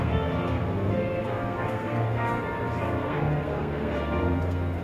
Strassenmusik aus einer Seitengasse, orchestriert von einem Handwerker. Gegen Ende fragt mich ein Autofahrer, der mehrmals beim aus, oder ausladen die Autotür krachen läst, ob er meine Tonaufnahme störe. (Bin nicht mehr sicher ob der Aufnahmeort korrekt ist.)
Salzburg, Austria, 17 April 2007